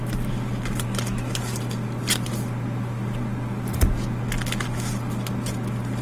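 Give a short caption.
Scattered light clicks and taps at irregular intervals, over a steady low electrical hum.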